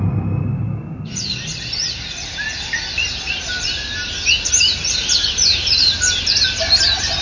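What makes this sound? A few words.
birds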